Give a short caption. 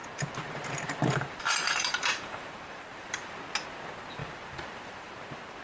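Scattered light metallic clinks, knocks and short scrapes of a finned two-stroke cylinder being handled and fitted onto a metal mounting plate, with nuts and studs being worked by hand. The clinks come in small irregular clusters.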